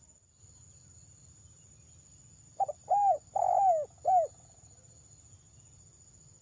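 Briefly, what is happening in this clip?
Spotted dove (tekukur) cooing.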